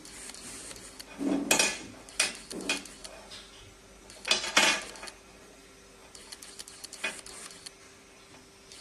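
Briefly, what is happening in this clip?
Handling noise from a small sample being moved and set down on a microscope stand's base.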